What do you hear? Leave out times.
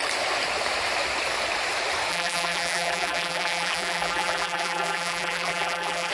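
Running stream water, a steady rushing.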